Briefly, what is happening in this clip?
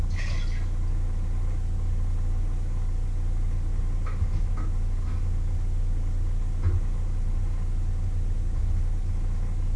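A steady low hum runs throughout, with scattered clinks and clatters of pots, dishes and utensils being handled.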